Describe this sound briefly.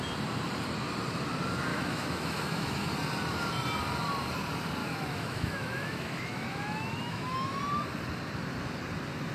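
Steady city traffic noise rising from the streets below.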